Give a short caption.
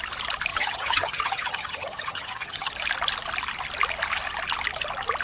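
Water running and trickling steadily, like a small stream splashing over rocks, with a fine crackle of many small splashes and no pause.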